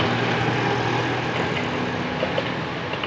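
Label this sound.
ladle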